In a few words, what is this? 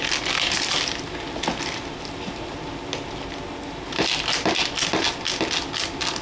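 cat toy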